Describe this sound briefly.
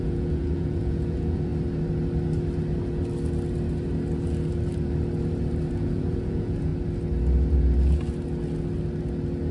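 Airbus A380 economy cabin noise in cruise: a steady drone of engines and airflow with constant low hum tones.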